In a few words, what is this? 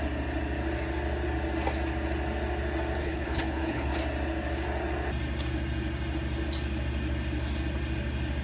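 meat grinder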